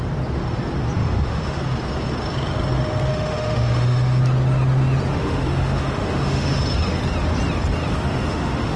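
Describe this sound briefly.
Road traffic heard from a moving bicycle: a steady rumble of passing vehicles.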